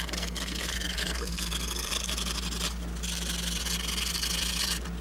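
Fine sandpaper rubbing against the metal terminal posts of a BMW gauge-cluster temperature gauge, scouring off corrosion. It is a scratchy hiss in two stretches with a short break about halfway, stopping shortly before the end.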